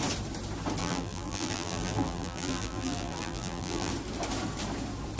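A fishing boat's engine running steadily, with repeated rushes and splashes of water along the hull as tuna are hauled out on poles.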